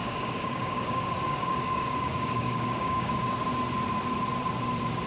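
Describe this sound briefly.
Sydney electric double-deck suburban train standing at the platform, giving a steady hum with a constant high whine from its onboard equipment.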